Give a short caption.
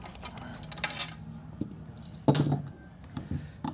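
Scattered sharp clicks and taps of hard plastic as the opened Jio Phone body is handled and set on the repair mat.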